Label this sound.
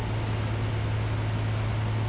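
airplane engine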